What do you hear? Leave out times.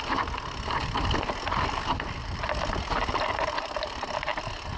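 Mountain bike descending a dirt singletrack.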